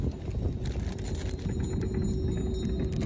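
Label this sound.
traffic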